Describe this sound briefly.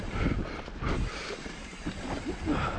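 Wind rumbling on the camera microphone as a mountain bike rolls down a dirt trail, with repeated knocks and rattles from the bike over rough ground.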